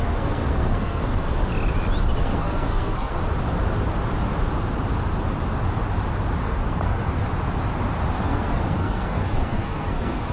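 Steady beach ambience: wind rumbling on the microphone over the wash of surf. A few short, high bird chirps come about two seconds in.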